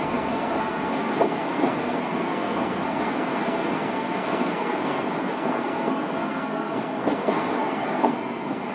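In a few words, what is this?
car interior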